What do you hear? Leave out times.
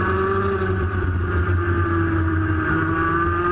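Racing kart engine heard from onboard during a wet-track lap, its pitch rising along the straights and dropping for the corners.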